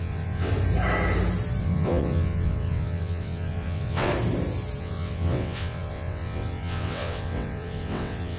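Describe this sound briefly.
Small cordless pet trimmer running steadily with an even motor hum while trimming a dog's coat, with a few short clicks along the way.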